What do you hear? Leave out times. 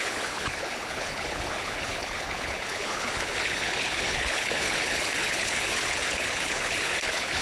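Steady rush of a fast river running over rocks, with a few faint ticks.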